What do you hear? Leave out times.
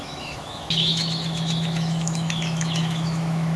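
Evening songbird chorus: many birds singing and chirping at once.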